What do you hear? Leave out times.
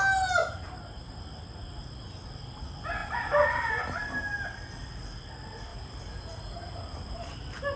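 Roosters crowing.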